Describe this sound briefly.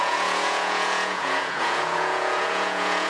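Muscle cars doing burnouts.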